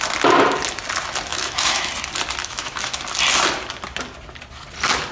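Plastic packaging crinkling in several short rustling bursts as a new fuel pump is unwrapped by hand.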